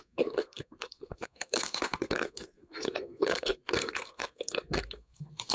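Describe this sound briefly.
Close-miked crunching and chewing of a coated ice cream bar: crisp cracks of the hard coating and wet mouth sounds come in clusters.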